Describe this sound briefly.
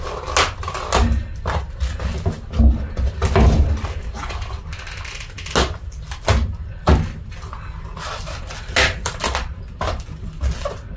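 Crisp snapping and tearing of outer leaves being pulled off a head of green cabbage by hand, in irregular crackles and rustles.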